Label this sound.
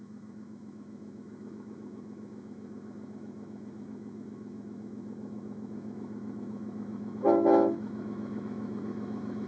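freight train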